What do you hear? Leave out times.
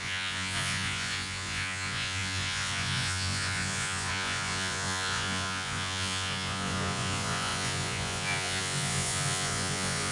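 Orenstein & Koppel steam tank locomotive working a train, with steam hissing from its open cylinder drain cocks. It gets steadily louder as it approaches.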